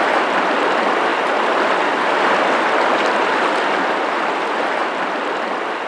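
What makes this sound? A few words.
river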